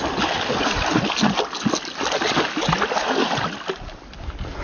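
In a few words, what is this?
water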